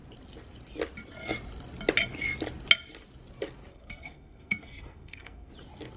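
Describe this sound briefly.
A metal fork clinking and scraping on a ceramic plate as noodles are picked up and eaten.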